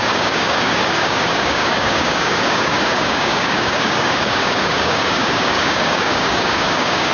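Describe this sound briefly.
Mountain stream rushing over rocks in whitewater rapids, a steady, even roar of water.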